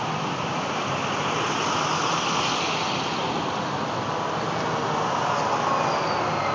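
Steady rush of wind and road noise from a car driving slowly, heard from inside the car, with a faint low engine hum beneath it.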